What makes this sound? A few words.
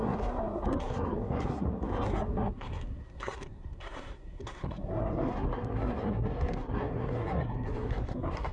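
wind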